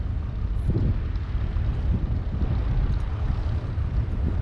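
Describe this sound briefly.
Wind buffeting the microphone: a loud, uneven low rumble with no steady tone.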